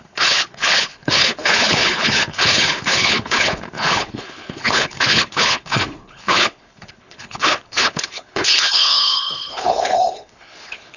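Ryobi 18V cordless drill/driver driving a mounting screw into the wall in a string of short trigger bursts, stopping and starting. Near the end there is a brief metallic ringing clink.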